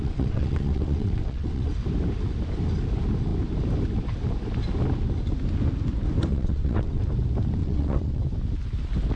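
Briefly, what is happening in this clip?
Steady wind rumble on the microphone of a camera riding on a moving mountain bike, with many short, scattered clicks and crunches from the tyres on the wet dirt road and the rattling bike.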